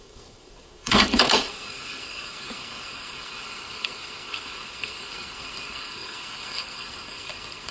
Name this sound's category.
Sound effects > Objects / House appliances